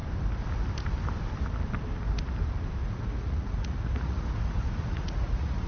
Près de l'enclos des chevaux qui sont bien silencieux, le rythme des impulsions électriques.